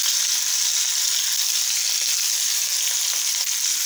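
Marinated fish pieces shallow-frying in hot oil in a kadai: a steady sizzle.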